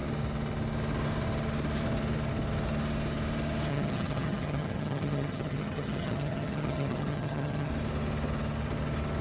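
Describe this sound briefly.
Excavator's diesel engine running steadily at working speed.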